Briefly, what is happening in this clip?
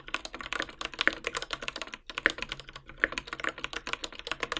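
Typing on an MxSS custom 65% mechanical keyboard, a polycarbonate case with a brass weight, lubed T1 tactile switches and GMK DMG keycaps. Quick runs of keystrokes with short pauses.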